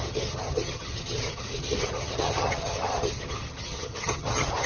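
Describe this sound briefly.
A maroon abrasive scuff pad is rubbed by hand back and forth over the painted sheet steel of a Nissan S13 Silvia's engine bay, scuffing the surface before paint.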